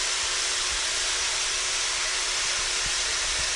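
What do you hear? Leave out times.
Steady rushing air noise of a machine running, like a blower or fan, with a faint steady hum underneath.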